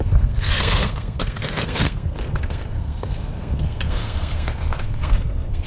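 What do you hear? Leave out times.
Aluminium-foil peel-and-seal roofing tape being handled and unwrapped: irregular bursts of crinkling and rustling.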